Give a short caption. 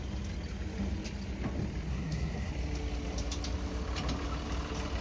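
Massey Ferguson 260 Turbo tractor's diesel engine running steadily at idle.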